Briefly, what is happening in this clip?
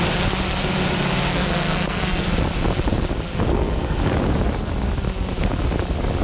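DJI Phantom quadcopter's electric motors and propellers humming in flight, the pitch shifting as it manoeuvres, with wind buffeting the on-board microphone.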